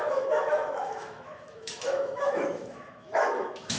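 Excited shelter dog barking and whining in three drawn-out bouts. A sharp, loud sound comes near the end.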